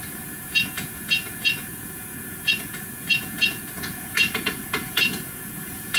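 Control-panel buttons on an XYZprinting da Vinci 1.0 Pro 3D printer pressed repeatedly to scroll through menus. Each press gives a short, sharp, high click, often in quick pairs, about fifteen in all.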